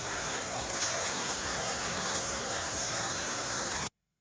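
Heavy rain and floodwater on a flooded street, a steady rushing noise of water that cuts off abruptly about four seconds in.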